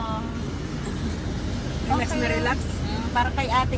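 Steady low road and engine rumble inside the cabin of a moving GMC SUV, with voices over it.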